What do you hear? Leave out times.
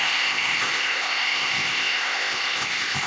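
Electric hand mixer running steadily at a constant speed, its beaters whisking cake batter in a stainless steel bowl as eggs are added one at a time.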